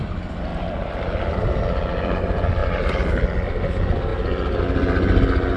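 A motor running steadily with a low rumble; a steady hum joins it about two-thirds of the way in.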